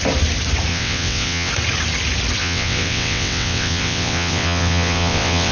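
Chapli kebabs frying in a large pan of hot oil, a steady sizzling hiss with a low rumble beneath it and a few faint clicks.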